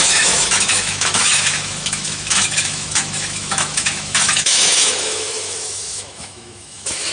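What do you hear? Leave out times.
Ice cubes clattering and clinking through the stainless steel dimple-sheet hoppers of a multihead weigher as the buckets open and dump, over a steady machine hum.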